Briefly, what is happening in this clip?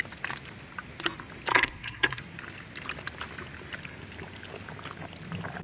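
Drain snake cable working in a clogged sink drain.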